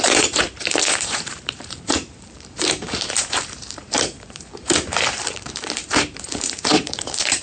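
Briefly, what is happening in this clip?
Hands squeezing and pressing glossy slime, giving quick runs of sharp crackling clicks and pops.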